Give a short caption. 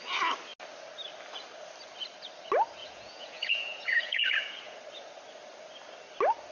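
Outdoor garden ambience: birds chirping.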